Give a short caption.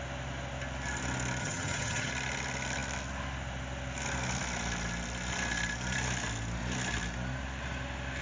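Stump grinder running hard as its toothed cutter wheel chews into a tree stump and sprays chips.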